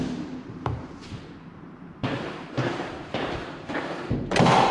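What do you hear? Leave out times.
Wooden swing fire doors being pushed open and knocking shut: a series of knocks and thuds over movement noise.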